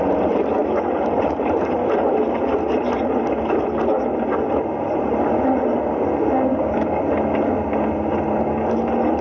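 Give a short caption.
Side-by-side UTV engine running as the vehicle crawls along a dirt trail, heard from inside the open cab. It is a steady drone whose pitch drifts a little up and down with the throttle.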